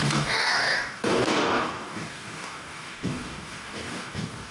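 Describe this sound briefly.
Knocks and scuffs of shoes being taken off, with brief voices.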